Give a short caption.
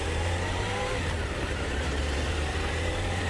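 Honda CBR1000F motorcycle's inline-four engine pulling away under acceleration.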